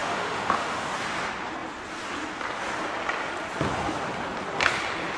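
Live ice hockey play heard in an ice rink: a steady scraping hiss of skates on the ice, with a few sharp clacks of stick and puck, the loudest just before the end.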